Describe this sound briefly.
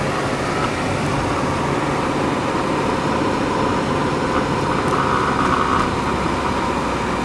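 Citroën car running steadily, its engine hum and road noise heard from inside the cabin.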